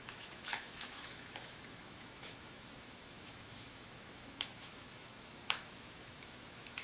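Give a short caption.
Paper and crafting tools handled on a desk: scattered clicks, taps and paper rustles.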